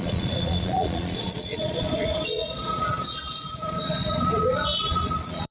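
Busy street traffic with a steady roar, long high squealing tones held over it, and voices here and there.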